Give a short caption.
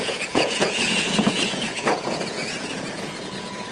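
Radio-controlled monster trucks racing on a dirt track: their motors and gears whine, rising and falling in pitch several times, with scattered knocks and a few low thumps as they run over the ramps and land.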